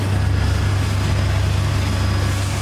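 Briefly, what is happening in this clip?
Albin 27 trawler's inboard diesel engine running at full throttle, a steady low drone heard from inside the cabin.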